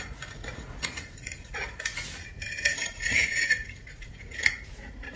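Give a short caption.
Irregular metallic clinking and scraping in several clusters.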